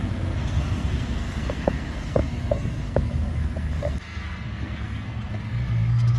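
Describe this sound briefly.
Heavy diesel trucks driving past one after another, including a Kenworth prime mover hauling a tanker.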